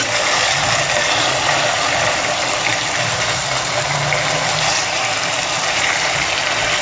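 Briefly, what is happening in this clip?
Marinated chicken pieces sizzling steadily as they shallow-fry in coconut oil in a pan, with a few faint pops of spitting oil.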